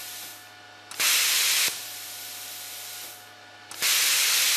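Cornwell MMWP375DVI plasma cutter torch fired in short presses: twice, a click is followed by a loud rush of compressed air through the torch with the pilot arc lit, the first press lasting under a second, the second starting about four seconds in. Between presses a quieter hiss of air keeps flowing and slowly fades, over a low steady hum.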